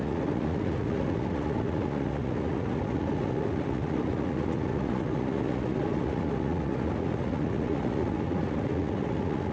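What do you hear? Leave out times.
Steady jet noise of a Boeing 787-8 airliner: a constant low rush with a faint steady whine above it, unchanging throughout.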